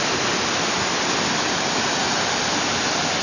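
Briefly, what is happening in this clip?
Fast mountain river rushing over boulders: a steady, even rush of whitewater.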